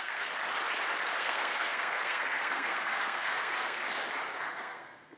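Audience applauding: a full round of clapping that holds steady and dies away near the end.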